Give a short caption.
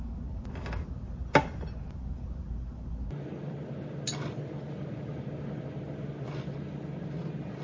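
Scattered clinks and taps of kitchen utensils and dishes being handled, about half a dozen sharp knocks over a steady low room hum.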